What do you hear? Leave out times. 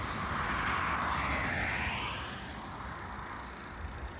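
A passing road vehicle.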